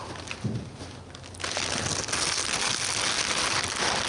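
Thin plastic carrier bag crinkling and rustling as a hand rummages inside it to draw a raffle number. The rustling starts about one and a half seconds in.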